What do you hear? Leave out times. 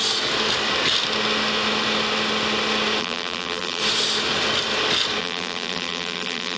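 Cevenini ET8 four-shaft log slitter running.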